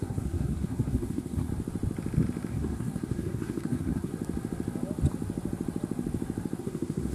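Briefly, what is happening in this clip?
A vehicle engine idling with a steady, rapid low throb, and a couple of soft knocks.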